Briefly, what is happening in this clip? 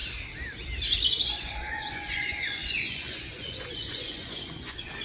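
Several songbirds singing at once in a busy chorus of overlapping chirps, whistles and trills, with a few low rumbles now and then.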